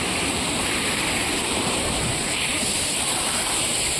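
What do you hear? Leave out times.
Steady rushing of water, with no break or change.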